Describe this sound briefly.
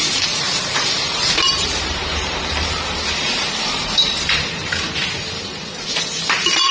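Ice cubes dropped by hand into a glass blender jar, clinking sharply against the glass and each other at scattered moments.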